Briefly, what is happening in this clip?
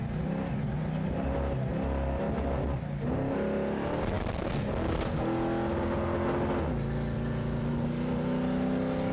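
Chevrolet Nova muscle car's engine heard on board at full throttle on a race track.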